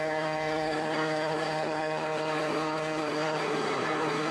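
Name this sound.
planer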